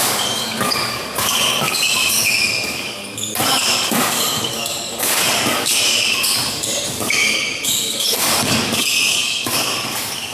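Badminton doubles rally: a string of sharp racket strikes on the shuttlecock, with shoes squeaking on the court and spectators' voices in the background.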